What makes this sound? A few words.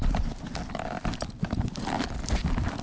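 microphone crackle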